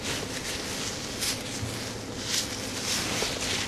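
A few short, soft rustles, the sound of clothing or papers shifting, over a faint steady low room hum.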